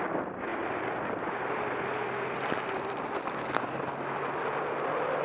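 A four-wheel drive running along a wet beach, with wind buffeting the side-mounted microphone over the engine and tyre noise. Midway there is a burst of hissing spray as the tyres cut through shallow water. Near the end the hum rises a little in pitch.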